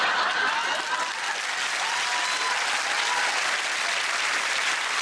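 Large studio audience applauding steadily, with a few voices calling out above the clapping in the first half.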